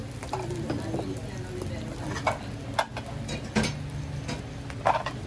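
Sisig and eggs sizzling in oil on hot cast-iron sizzling plates, a steady frying hiss broken by several sharp clicks and pops.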